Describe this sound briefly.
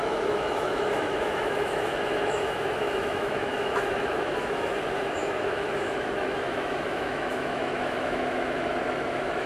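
Steady running noise of a Singapore MRT North East Line train heard from inside the carriage as it travels through an underground tunnel.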